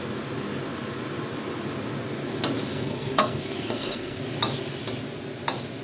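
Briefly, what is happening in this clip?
Tofu, leeks and pork stir-frying in a wok: a steady sizzle.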